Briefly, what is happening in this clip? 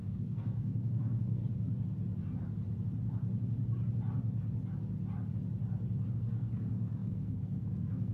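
Electrical appliance noise.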